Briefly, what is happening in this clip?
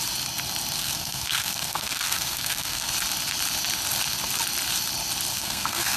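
Fried rice and lettuce sizzling steadily in a hot skillet on a gas camp stove while being stir-fried with a wooden spatula, with many small clicks scattered through the sizzle.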